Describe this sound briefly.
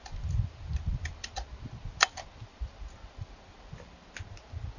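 Small clinks and ticks of glass as a cracked glass wine bottle is handled and set down on cardboard among its broken shards.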